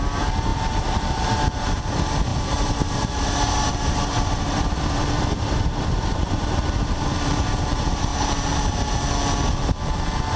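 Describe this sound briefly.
FPV Raptor RC plane's stock electric motor and propeller whining steadily in flight over a rush of wind on the onboard camera.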